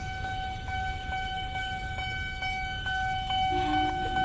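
Railway level-crossing warning alarm sounding: a steady ringing tone pulsing about twice a second, over the low rumble of idling motorcycles and traffic. A short low horn blast sounds near the end.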